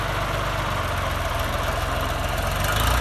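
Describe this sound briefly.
John Deere 2240 tractor's three-cylinder diesel idling steadily.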